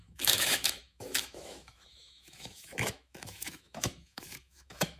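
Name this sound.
trading cards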